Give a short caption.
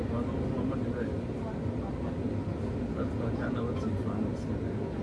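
Steady low engine hum heard from inside a London double-decker bus, with passengers talking quietly in the background.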